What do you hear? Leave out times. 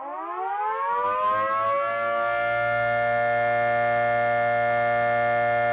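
Homemade 3D-printed miniature 2T22 tornado siren, its brushed motor spinning the rotor.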